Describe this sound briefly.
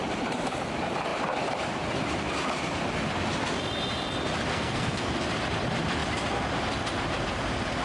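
Passenger coaches of the Chattola Express, a Bangladesh Railway train, rolling past close by on the next track, their wheels clattering over the rail joints in a loud, steady run of noise.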